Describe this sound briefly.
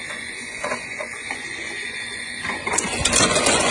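Marbles clicking and rolling on a plastic marble-run track.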